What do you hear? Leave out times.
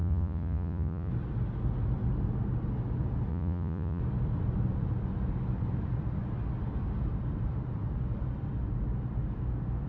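Audi Q3 2.0 TDI four-cylinder diesel cruising on a motorway at about 2,000 rpm, heard from inside the cabin: a steady low engine hum under even tyre and road noise.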